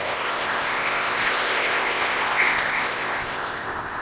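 Audience applauding, starting at once and fading away toward the end.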